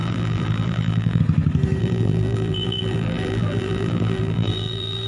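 Busy street traffic heard from a moving two-wheeler: a low rumble of motorbike and auto-rickshaw engines. A steady tone joins about two seconds in, broken by a few short gaps, and a brief double chirp comes near the middle.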